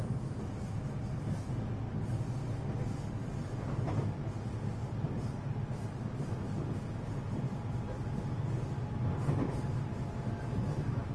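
Running noise heard inside a JR West 521 series electric multiple unit's motor car: a steady low rumble of wheels and running gear, with a faint steady whine and brief louder rattles about three and a half and nine seconds in.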